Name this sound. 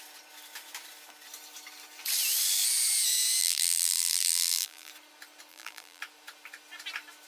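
cordless drill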